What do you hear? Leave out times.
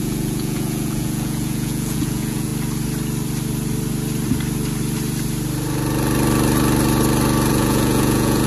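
Small Robin petrol engine running steadily as it drives a water pump for gold sluicing.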